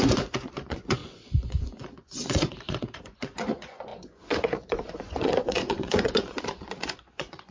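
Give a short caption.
Hard plastic casing of a 1990 Numatic Turbovac TVS2 upright vacuum cleaner being handled and its bag compartment opened and closed: irregular clicks, knocks and rattles in two long runs with a short pause between. The motor is not running.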